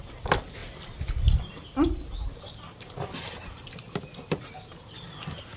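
Scattered light clicks and taps of hands picking food from plates and bowls and eating, with a few dull low thumps near one and a half seconds in and a short vocal sound just after.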